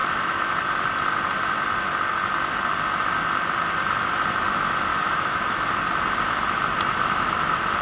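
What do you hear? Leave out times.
Steady wind rush and running noise of a Genuine Buddy 125 scooter cruising at an even speed, picked up by a chest-mounted action camera as a constant hiss.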